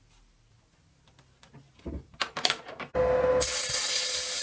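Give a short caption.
Sandblasting cabinet blast gun spraying abrasive onto rusty gun parts.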